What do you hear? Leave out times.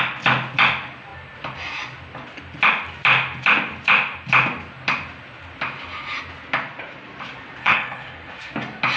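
Kitchen knife chopping onion on a wooden cutting board: sharp knocks in irregular runs of two to five, with short pauses between runs.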